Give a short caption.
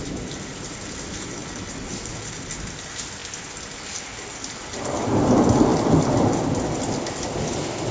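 Steady rain with drops ticking on a nearby surface, and rolling thunder from a passing storm.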